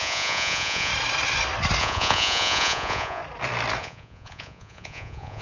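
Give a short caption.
Small electric drive motor and plastic gearbox of a remote-control toy cement mixer truck whining as it drives across a tiled floor.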